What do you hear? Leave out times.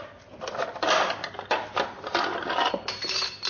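Irregular clattering and metallic clinks as a plastic cover on the go-kart frame is worked loose and pulled off, its mounting bolts rattling.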